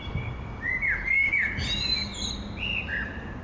Gradnikova, Nova Gorica, Slovenia - Birds and ball
The suund was recorded in an afternoon in the city, birds are mixed with a bouncing ball and some chatting.